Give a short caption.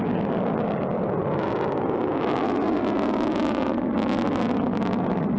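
Kuaizhou-1A solid-fuel rocket motor during liftoff and climb: a steady, dense rush of exhaust noise with crackling in the upper range.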